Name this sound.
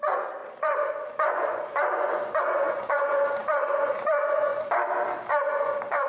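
dog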